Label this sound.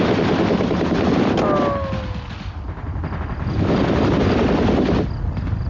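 gunfire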